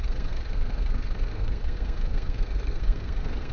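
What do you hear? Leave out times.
Wind buffeting the microphone of a camera mounted on an open boat: a steady low rumble that rises and falls irregularly.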